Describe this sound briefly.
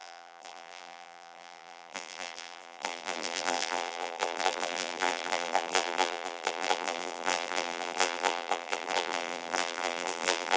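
KRL electric commuter train passing close by at low speed.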